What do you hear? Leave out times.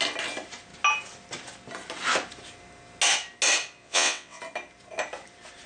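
Small hammer tapping metal on metal on the flywheel of a 2006 Yamaha 25 hp two-stroke outboard, about ten sharp ringing taps at an uneven pace, some in quick pairs. The engine is seized solid with rust from sea water, and the taps are an attempt to shock it free.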